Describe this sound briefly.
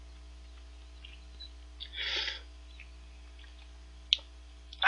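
A person slurping and chewing instant cup ramyeon noodles close to a microphone: a series of short slurps and wet mouth clicks.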